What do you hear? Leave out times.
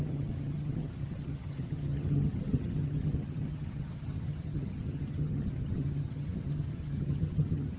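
Thunderstorm.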